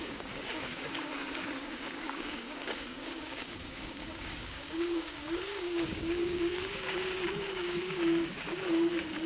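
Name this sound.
electric scooter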